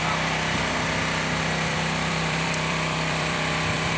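Small gasoline engine of a pressure washer running steadily at a constant speed.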